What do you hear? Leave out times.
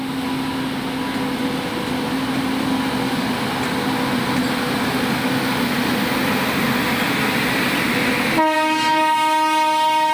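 Indian Railways WAG-9 electric freight locomotive sounding two long horn blasts.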